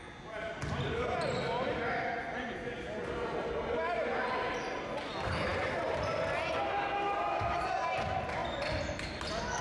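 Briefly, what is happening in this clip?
A basketball being dribbled on a hardwood gym floor, with sneakers squeaking and indistinct shouts and chatter from players and spectators, all echoing in a large gymnasium.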